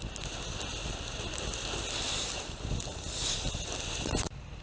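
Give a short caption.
Wind and riding noise picked up by a camera mounted on a moving bicycle, with scattered clicks and rattles.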